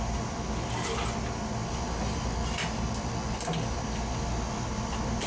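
Steady low hum of restaurant kitchen equipment, with a few sharp clicks and knocks of plastic cups being handled and set down on a steel counter at a drink station.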